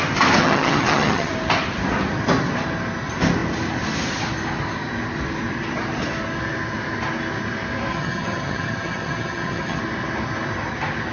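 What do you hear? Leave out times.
Factory machinery running with a steady hum.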